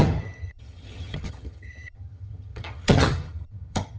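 Car door opened by its handle with a loud thunk just after the start, and a short high beep heard twice. Another loud door thud comes about three seconds in, among abrupt edit cuts.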